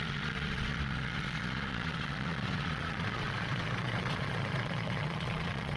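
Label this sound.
tractor engine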